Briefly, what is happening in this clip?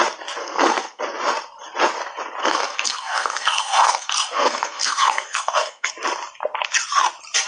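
Close-miked biting and chewing of soft ice chunks coated in matcha powder: a dense run of crisp crunches, one after another.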